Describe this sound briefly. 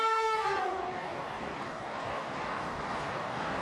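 Vande Bharat Express (Train 18) electric multiple-unit train sounding its horn on approach.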